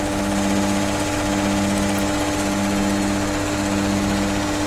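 Metal lathe running with a steady mechanical hum, its low, even pitch wavering slightly about once a second.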